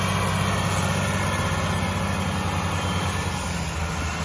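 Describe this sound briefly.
Ford 8340 tractor's six-cylinder turbocharged diesel engine working under load as it drags a rear blade through soil. Its pitch rises and falls as the load and throttle change.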